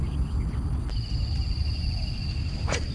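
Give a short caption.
Insects trilling.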